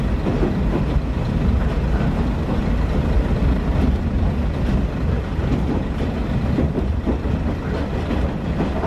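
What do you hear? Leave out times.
Kashima Rinkai Railway 6000 series diesel railcar heard from inside the passenger cabin: steady diesel engine and wheel-on-rail running noise.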